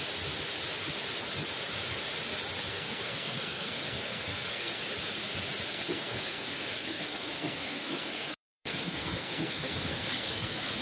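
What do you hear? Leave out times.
Dry Falls on the Cullasaja River, heard from behind its falling curtain of water: a steady, even rush of water running with good flow.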